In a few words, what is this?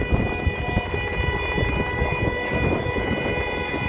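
car horn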